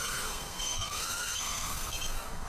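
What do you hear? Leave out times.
Small brushless FPV micro quadcopter (Eachine Novice-i) whining as it flies in to land, the pitch rising and falling with the throttle.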